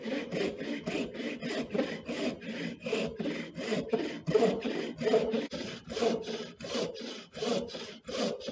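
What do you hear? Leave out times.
Hand sawing through a block of wood with a long-bladed frame saw.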